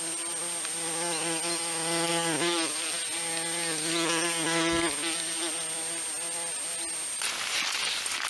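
A flying insect, fly or bee, buzzing close by with a steady hum for several seconds, its pitch dipping briefly twice as it moves about. Near the end, a few faint clicks and rustles.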